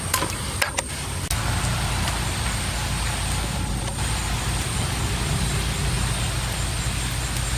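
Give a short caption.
Knife chopping on a cutting board.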